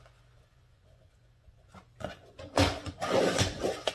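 About two seconds of near silence, then paper being handled, a sharp click and a second click, and the sliding of a Fiskars paper trimmer's blade carriage as it cuts a sheet of patterned paper.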